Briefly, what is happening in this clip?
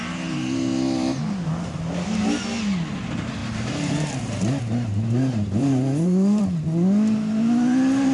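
Ford Sierra RS500 Cosworth rally car's turbocharged four-cylinder engine revving hard, its pitch climbing and dropping again and again through gear changes and lifts for corners. It grows louder as the car comes closer.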